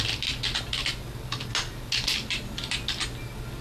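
Computer keyboard being typed on: a quick, uneven run of keystroke clicks as a name is typed out.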